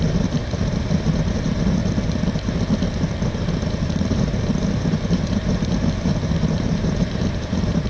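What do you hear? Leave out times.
Seagate Barracuda ES.2 ST31000640SS 7200 rpm SAS hard drive running a random seek test: the heads chatter in a fast, continuous clicking rattle over the whir of the spinning platters.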